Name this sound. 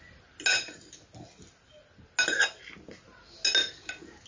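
salad servers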